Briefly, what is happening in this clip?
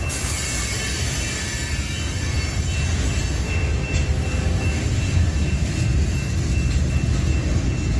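Heavily loaded CSX steel slab and bulkhead flatcars rolling past close by.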